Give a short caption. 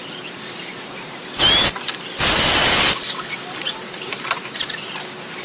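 Light clicks and knocks of bolts, nuts and tools being handled as wooden seat slats are bolted to a cast iron bench frame, with three short harsh noise bursts.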